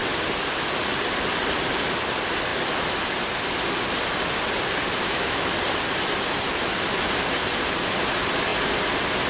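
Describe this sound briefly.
Steady medium-intensity rain falling: an even, unbroken hiss of many drops with no single loud event.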